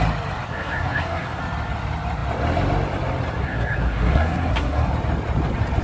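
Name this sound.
reversing alarm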